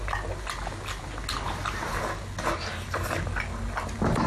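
Close-up mouth sounds of someone chewing braised octopus: scattered wet smacks and clicks, with one louder, deeper smack near the end.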